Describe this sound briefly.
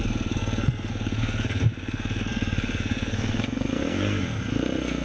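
KTM enduro motorcycle with an FMF exhaust running under way on the trail.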